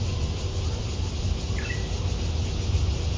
義民路二段380巷57弄, Xinpu Township - High speed railway
Near the tunnel, birds call, Cicadas sound, High speed railway, The train passes through, Zoom H2n MS+XY